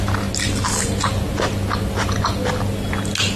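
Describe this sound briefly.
Close-up chewing and biting of soft steamed veg momo dumplings, with many short, sharp wet mouth clicks and smacks scattered throughout.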